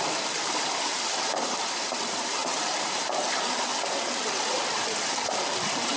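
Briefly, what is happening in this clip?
Pool water splashing and lapping as a polar bear plays with a plastic traffic cone at the pool wall, with several short, sharp knocks scattered through.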